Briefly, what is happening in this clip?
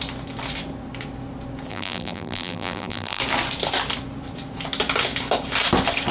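Hockey card pack wrapper crinkling as it is opened, with cards being flicked and shuffled in the hands. There are irregular rustles and a few sharp clicks and taps.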